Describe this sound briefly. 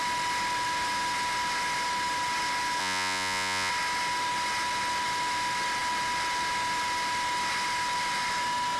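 18.5 kW Tesla disc sand pump running steadily at about 2,900 rpm: a loud, even machine noise with a constant high whine.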